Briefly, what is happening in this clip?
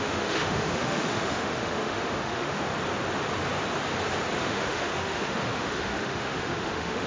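Steady wash of breaking ocean surf.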